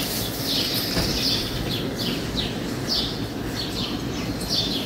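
Small birds chirping, faintly: a steady run of short, high, falling chirps, two or three a second, over a low steady background noise.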